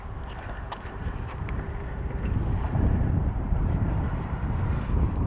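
Wind buffeting the camera microphone: an uneven low rumble that grows louder about three seconds in, with a few faint clicks.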